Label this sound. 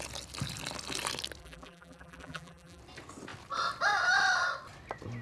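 rooster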